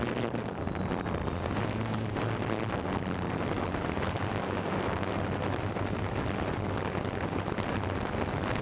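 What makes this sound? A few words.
drone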